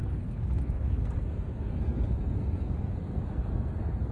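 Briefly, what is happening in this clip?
Steady low rumble of a moving car's cabin, with wind buffeting the phone's microphone.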